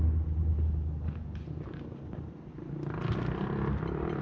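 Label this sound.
ATV engine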